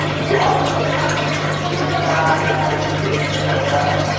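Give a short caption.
Big aquarium's filter running: water trickling and splashing steadily over a low, steady hum from the pump.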